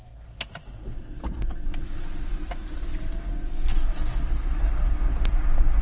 Sound effects > Vehicles
Jeep-4xe-Slow-Binaural-F2025
Jeep: door opens, closes, seatbelt fastened, car starts, slow drive. Recorded with a binaural microphone on a Zoom H6
Driving, Start-Stop, Jeep